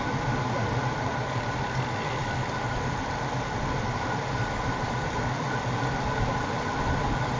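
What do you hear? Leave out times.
Riding noise from a road racing bicycle in a bunch of riders at speed: wind rushing over the action camera's microphone and tyres on tarmac, a steady low rumble with a faint constant whine over it.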